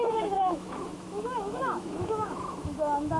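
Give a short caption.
A group of voices shouting and calling out over one another.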